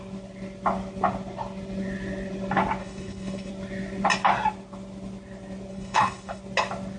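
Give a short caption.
Ham-and-cheese sandwich frying in butter in a skillet.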